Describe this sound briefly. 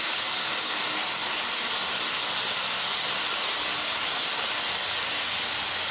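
HO-scale model train running on track: a steady hiss of wheels rolling on the rails, with a faint motor whine.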